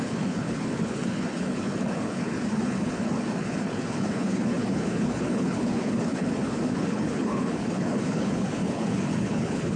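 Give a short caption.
Cabin noise of an MD-83 at takeoff power, heard from a forward window seat: the rear-mounted Pratt & Whitney JT8D turbofans and the takeoff roll give a steady low rumble through the runway run and liftoff into the climb.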